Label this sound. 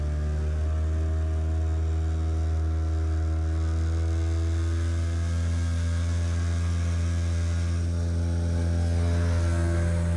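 outboard motor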